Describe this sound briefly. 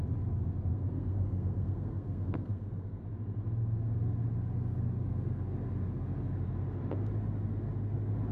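Car driving, heard from inside a moving car.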